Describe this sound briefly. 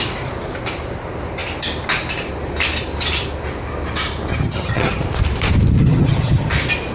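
Small plastic toy parts clicking and clattering as they are handled and fitted together.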